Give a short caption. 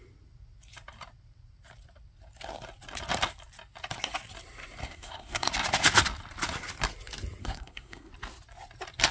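Plastic DVD case being handled, opened and closed, with irregular clicks, snaps, scraping and rustling.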